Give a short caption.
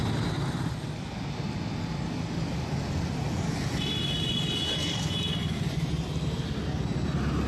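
Road traffic noise on a city street: engines running and vehicles passing.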